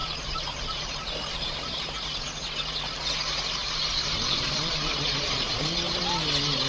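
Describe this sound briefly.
A steady high hiss with faint, evenly repeated bird-like calls.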